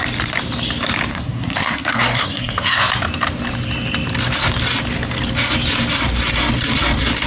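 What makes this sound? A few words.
hand saw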